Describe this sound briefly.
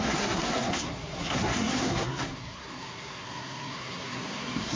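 Crane Carrier McNeilus rear-loader garbage truck's diesel engine running and changing pitch as the truck manoeuvres.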